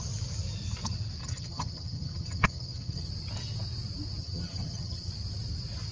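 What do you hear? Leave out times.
Steady high-pitched drone of forest insects over a low rumble.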